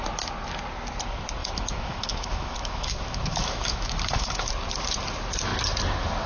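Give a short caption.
Metal climbing hardware, carabiners and a Unicender rope-walking device, clicking and clinking irregularly as it is handled and clipped on the rope, over a low steady rumble.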